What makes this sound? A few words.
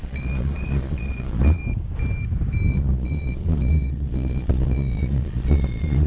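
variometer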